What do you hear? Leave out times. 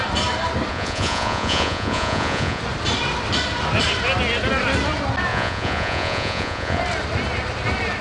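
Crowd of people shouting and talking over one another.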